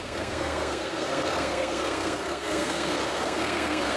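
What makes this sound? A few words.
dump truck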